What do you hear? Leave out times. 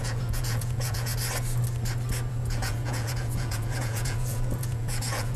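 Pen writing on paper in cursive, the nib scratching across the page in many quick strokes, over a steady low hum.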